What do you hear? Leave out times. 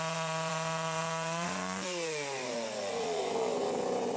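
Two-stroke chainsaw running at full revs as it cuts through a thick wooden scaffold plank.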